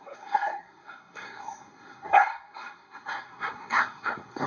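Miniature schnauzer whimpering excitedly while hunting for a cat, with one sharp bark a little over two seconds in and a quick run of short sounds near the end.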